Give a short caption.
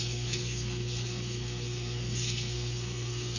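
Sausages frying in a pan, sizzling steadily with scattered small crackles, over a steady low hum.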